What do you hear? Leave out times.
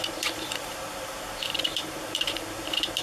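Small hard clicks and taps of a 3D-printed UV-resin model unicycle's parts knocking together as it is handled and worked in gloved hands.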